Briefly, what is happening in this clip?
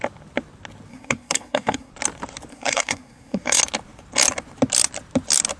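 Small hand ratchet clicking as it backs out a screw.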